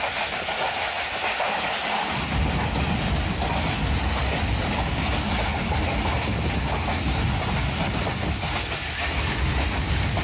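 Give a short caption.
Passenger train running along the track, its wheels clicking over the rail joints.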